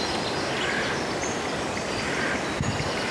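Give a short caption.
Small songbirds calling in a woodland, several short high chirps scattered over a steady background hiss.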